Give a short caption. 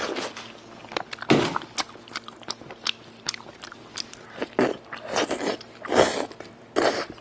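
Close-miked chewing, biting and lip smacking as a person eats braised goat head meat: irregular sharp mouth clicks.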